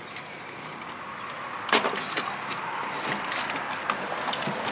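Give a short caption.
Hands pulling and handling wiring on an old FM receiver's circuit board and metal chassis.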